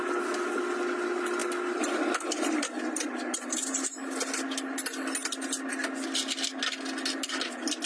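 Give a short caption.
A sponge scrubs cleaning foam across a black glass gas hob, a continuous rubbing scrape over a steady hum.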